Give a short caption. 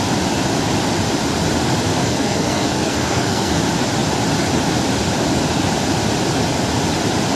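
Steady rush of a river pouring over low rock-ledge falls and rapids. A few brief low gusts of wind hit the microphone.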